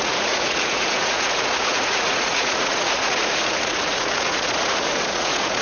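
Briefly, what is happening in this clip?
Loud, steady rush of wind buffeting a phone microphone while riding along a road, with motorcycle engine noise mixed in.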